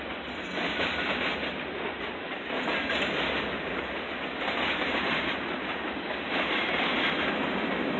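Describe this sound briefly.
Norfolk Southern freight train's covered hopper cars rolling past.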